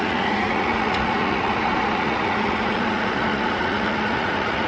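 A cooling fan running steadily, a constant whir with a low, even hum underneath.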